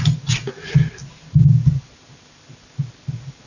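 A few faint, irregular clicks from a computer keyboard and mouse while code is pasted into an editor. The loudest comes about one and a half seconds in.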